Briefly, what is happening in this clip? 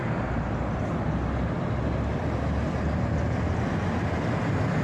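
Road traffic at a wide multi-lane intersection.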